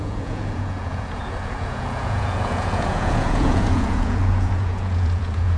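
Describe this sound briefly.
Car engines passing slowly close by, a steady low rumble.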